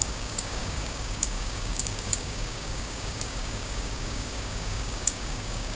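Several faint, scattered computer mouse clicks over a low steady hum, from working a node graph on screen.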